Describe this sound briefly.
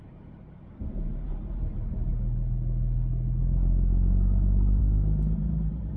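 Semi truck's diesel engine running with a steady low rumble.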